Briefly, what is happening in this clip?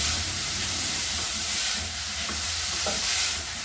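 Grated carrot, onion and garlic sizzling in oil in a stainless steel frying pan while a spatula stirs them around the pan.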